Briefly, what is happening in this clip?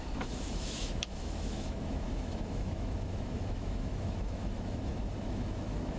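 Strong blizzard wind buffeting the microphone: a loud, steady low rumble.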